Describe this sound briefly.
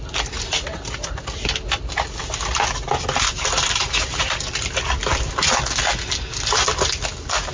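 Plastic shrink wrap being torn and peeled off a cardboard card booster box, crinkling and crackling in fits and starts.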